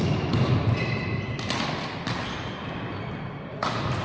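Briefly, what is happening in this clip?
Badminton drill: repeated racket strikes on the shuttlecock and footsteps on a wooden court, with short squeaks of shoes between them.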